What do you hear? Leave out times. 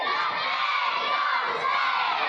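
Religious slogan-chanting: a man shouts long drawn-out calls through a microphone and loudspeakers, and a crowd shouts back in unison between them. There are two calls.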